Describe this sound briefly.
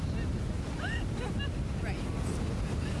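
Wind rumbling steadily on the microphone, with faint voices talking at times.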